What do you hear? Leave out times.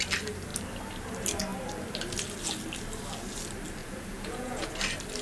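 Close-miked biting and chewing of a KFC Double Down, its crisp fried-chicken breading giving sharp crunches and crackles between softer wet mouth sounds. A steady low hum runs underneath.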